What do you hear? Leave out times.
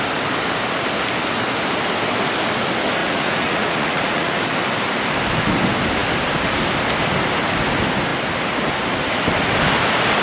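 River water rushing over shallow rapids and a low stepped weir.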